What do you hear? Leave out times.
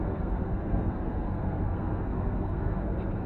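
Steady road and engine noise inside a semi truck's cab at highway cruising speed.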